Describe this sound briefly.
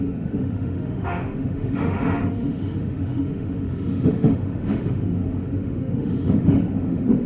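Kintetsu Urban Liner Next limited express heard from on board while running at speed: a steady rumble with irregular clacks of the wheels over rail joints and points.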